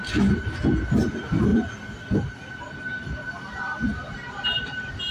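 MEMU electric train running along the track, its wheels knocking irregularly over rail joints under a steady high whine. A short horn note sounds right at the start.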